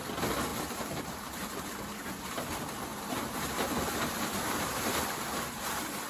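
Scallops sliding and tumbling out of a tipped wire-mesh cage into a steel hopper: a dense, continuous clatter of shells on metal and wire.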